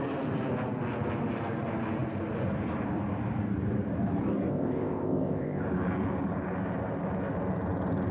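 F-16 Fighting Falcon's Pratt & Whitney F100 turbofan running in afterburner as the jet climbs away: a loud, steady jet roar whose tone sweeps up and down.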